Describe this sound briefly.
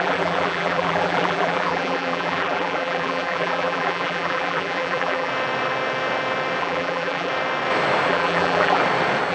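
Sky Surfer RC plane's electric motor and propeller heard from a camera on board.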